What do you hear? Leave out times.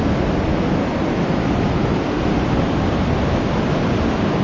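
Whitewater river rapids rushing over boulders: a loud, steady rush of water.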